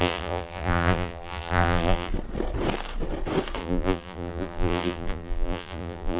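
Close-miked chewing of matcha-coated frozen ice: many sharp crunches in quick succession as the ice is bitten and crushed between the teeth.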